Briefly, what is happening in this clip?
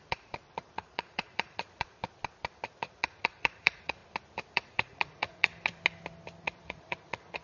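Short-handled axe chopping at a piece of wood on a chopping stump, shaping a wooden splitting wedge.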